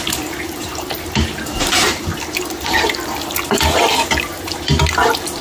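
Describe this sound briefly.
A steaming pot of leafy greens in sauce simmering while a silicone spoon stirs it: irregular wet pops, bubbling and slopping.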